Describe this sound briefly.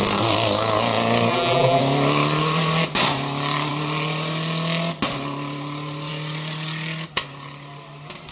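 Rally car engines working hard on a special stage, the revs rising and falling again and again through gear changes as one car passes and fades.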